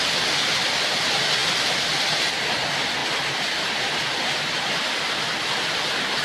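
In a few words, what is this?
background noise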